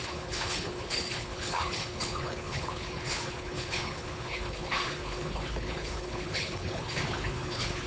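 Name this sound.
ambient hum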